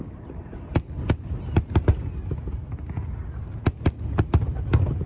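Fireworks display: aerial shells bursting in about a dozen sharp, irregular bangs over a continuous low rumble. The bangs come in two quick clusters, one about half a second in and another around three and a half seconds in.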